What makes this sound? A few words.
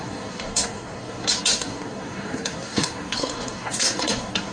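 cake cutting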